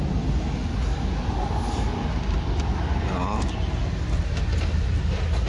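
A motor vehicle engine idling: a steady, even low hum.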